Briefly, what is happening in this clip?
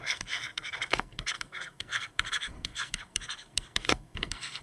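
Stylus writing on a tablet screen: faint, quick scratches and small taps as letters are drawn, in an irregular string.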